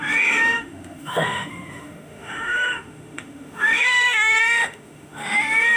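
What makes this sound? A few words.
kitten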